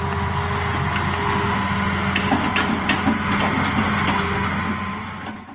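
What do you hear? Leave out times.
Hitachi 210F excavator's engine running steadily while its bucket works oil palm trunks.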